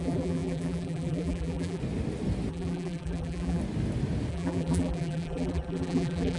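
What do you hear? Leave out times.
Heavy rain falling in a thunderstorm, with a low rolling rumble of thunder underneath and scattered raindrops ticking close by.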